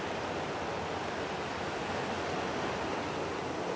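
Lionel O gauge model trains running on three-rail track: a steady rushing rumble of wheels on the steel rails and the locomotive motors, with freight cars rolling close by.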